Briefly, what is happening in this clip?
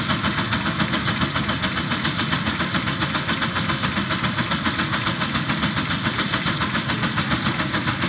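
Miniature Case steam engine running hard with a fast, steady exhaust beat, its exhaust blasting up the stack and throwing a column of sparks.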